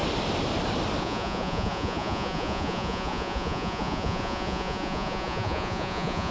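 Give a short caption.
Steady rushing of a waterfall and whitewater river pouring through a narrow rock gorge.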